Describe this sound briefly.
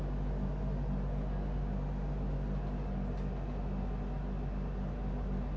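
Steady electrical hum with a buzz of evenly spaced overtones, unchanging throughout. Faint brushing of a duster wiping a whiteboard can be heard now and then beneath it.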